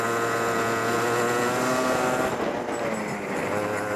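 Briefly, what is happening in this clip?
Onboard sound of a racing kart engine under a lapping driver.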